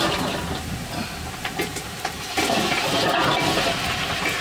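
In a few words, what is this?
frying food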